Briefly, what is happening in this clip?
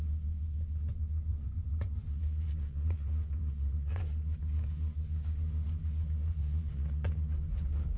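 Steady low rumble of a ski gondola cabin riding the cable, with a few faint clicks and knocks inside the cabin.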